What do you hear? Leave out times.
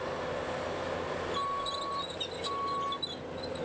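Diesel engine of a compact track loader running steadily as it handles a heavy root-balled tree.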